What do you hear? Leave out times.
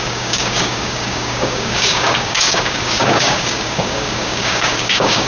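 A bicycle being lifted off a stand and handled: scattered clanks, clicks and rattles of its metal parts, irregular.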